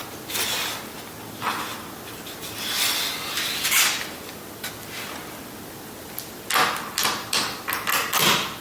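Wooden board sliding and rubbing on a plywood jig as it is nudged into place by hand, then a run of sharp clicks and knocks from about six seconds in as a hold-down clamp on the jig's T-track is set, the loudest knock near the end.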